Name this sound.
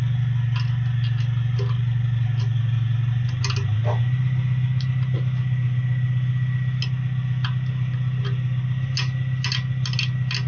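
machine hum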